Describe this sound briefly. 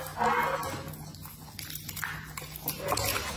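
Dog eating food fed from a hand: wet chewing and lip-smacking.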